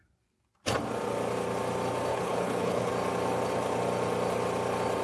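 A few light clicks, then a small metal lathe switches on about half a second in and runs steadily at low spindle speed, its motor and gear train giving a constant whine while a threading die is fed by hand up a steel stud.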